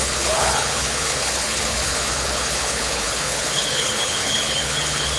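Steady low machine hum under a broad, even hiss, like fans or running equipment in a workshop. A faint high steady whine joins about two-thirds of the way in.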